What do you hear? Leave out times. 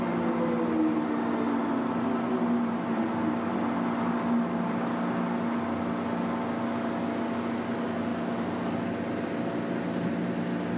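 Running sound of an MTR Kwun Tong line M-Train (Modernisation Train) heard from inside the cab: a steady rumble of wheels and running gear.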